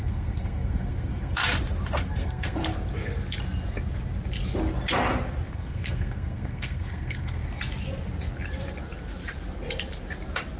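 Metal spoon clicking against a balut eggshell and a steel tray while eating, a scattering of sharp light clicks with two louder ones about one and five seconds in, over a low steady hum.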